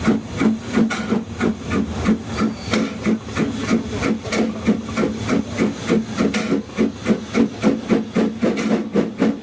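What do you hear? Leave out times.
Narrow-gauge steam locomotive 101 working under steam, its exhaust beats coming faster as it gathers speed.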